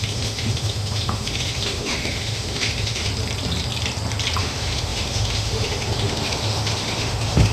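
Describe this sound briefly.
Sun-dried red tilapia deep-frying in hot oil in a stainless steel pan: a steady sizzle with fine crackling throughout.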